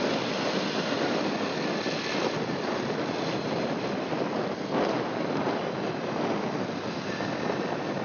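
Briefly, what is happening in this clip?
Radio-controlled model Sherman tank running across sand: a steady mechanical drone that swells and eases without a break.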